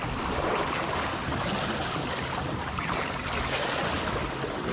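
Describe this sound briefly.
Steady wind noise on the microphone mixed with calm sea water washing against shoreline rocks, broken by a couple of sharp clicks.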